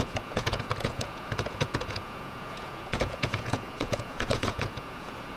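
Computer keyboard keys being typed, an email address going in, in two runs of rapid clicks with a pause of about a second between them.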